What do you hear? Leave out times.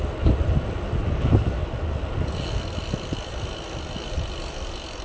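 Wind buffeting the microphone of a moving bicycle.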